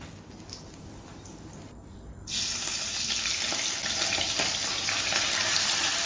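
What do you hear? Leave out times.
Fish frying in a pan of hot cooking oil, a loud, steady sizzle.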